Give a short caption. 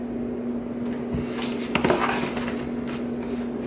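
Leather baseball glove being picked up and handled on a foam pad.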